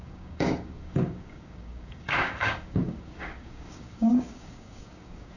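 Several sharp clicks and knocks of small plastic colour bottles and a plastic mixing palette being handled on a tabletop, the loudest about two seconds in.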